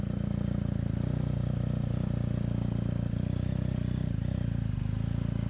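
BMW R 1250 GS boxer-twin engine running steadily at low revs as the motorcycle pulls slowly away, heard close up from a camera mounted low beside the engine.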